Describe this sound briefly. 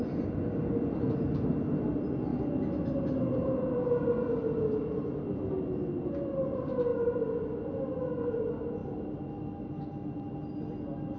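Madrid Metro series 8400 train running through a tunnel, wheels rumbling with repeated clicks over the track, heard from inside the car.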